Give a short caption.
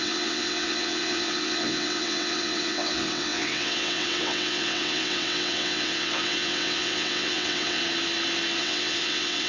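Table saw motor running steadily while ripping 3/4-inch plywood.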